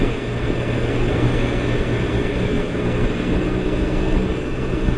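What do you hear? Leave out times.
Onboard engine of a vehicle on the road, running steadily under heavy wind rush.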